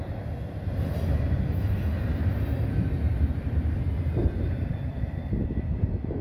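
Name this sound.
freight train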